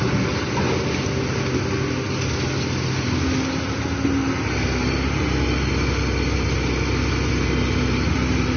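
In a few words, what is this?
excavator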